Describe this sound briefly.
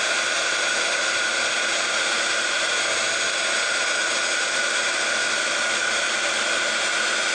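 Craft embossing heat gun blowing steadily, a loud even fan rush with a constant hum, melting gold embossing powder on stamped cardstock.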